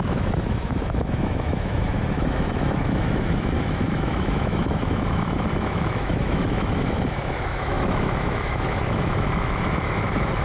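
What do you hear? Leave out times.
KTM 390 Duke's single-cylinder engine running steadily while the bike is ridden along a road, mixed with wind rush on the microphone.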